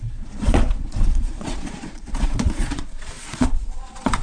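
Sealed cardboard boxes of hockey cards being lifted out of a shipping case and set down on a stack: a handful of irregular knocks with cardboard scuffing and rustling between them.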